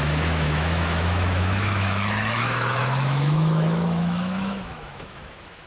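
Off-road SUV engine pulling hard through a river ford, its revs climbing steadily for about five seconds over the rush of water pushed aside by the wheels, then dropping away.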